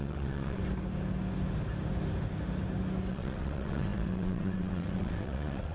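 Distant freight train crossing a steel truss lift bridge: a steady low diesel-locomotive drone that weakens near the end, over wind rumbling on the microphone.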